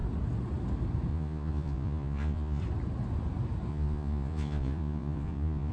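Steady low outdoor rumble, with three faint short clicks as the loosened condenser coil of a rooftop AC unit is handled and shifted.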